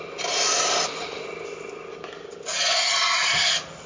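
A felt-tip marker pen drawn along the paper-covered edges of an MDF model building: two strokes, each about a second long, the first shortly after the start and the second past the middle.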